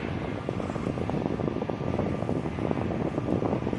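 Steady airfield background noise: the even rumble of aircraft or ground equipment running, with some wind on the microphone.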